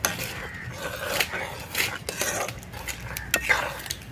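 Metal spatula clinking and scraping against a metal cooking pot while stirring thick gram-flour gravy (pithla), with several sharp clinks spread through.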